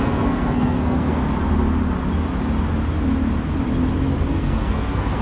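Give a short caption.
Steady road traffic: cars running past on a busy multi-lane road, a continuous mix of engine hum and tyre noise.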